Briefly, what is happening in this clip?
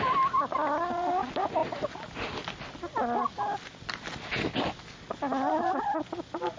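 Barred Plymouth Rock hens clucking in several short bursts as they feed, with a few sharp knocks among them.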